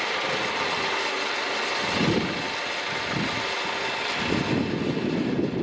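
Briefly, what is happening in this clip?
Tractor backhoe's engine running steadily while it digs.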